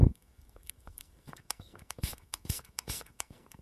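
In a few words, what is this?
feather brush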